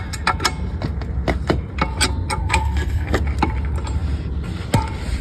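Hydraulic floor jack lifting the car: a series of irregular, sharp metallic clicks and ticks with a short ringing note, then one much louder clack about four and a half seconds in.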